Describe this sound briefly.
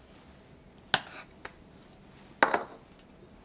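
Metal kitchen tongs clicking and clinking against an enamel baking dish.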